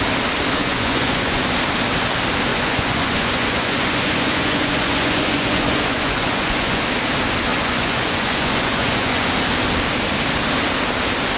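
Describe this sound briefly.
DJI Flamewheel F550 hexacopter's six electric motors and propellers running steadily in flight, heard from its onboard camera: a loud, even rush with a low hum that wavers slightly in pitch.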